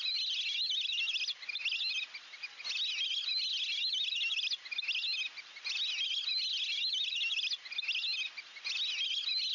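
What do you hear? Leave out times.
Lesser whistling ducks calling.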